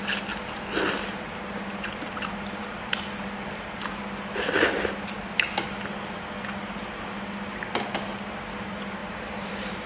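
Instant noodles being slurped in a few short bouts, the longest about four and a half seconds in, with a few sharp clicks of chopsticks against a stainless steel bowl. A steady low hum runs underneath.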